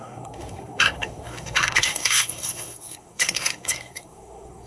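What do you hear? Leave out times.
Plastic ice cube tray being handled and flexed, giving irregular sharp clicks and crackles as fingers press on its cells to pop out the set contents.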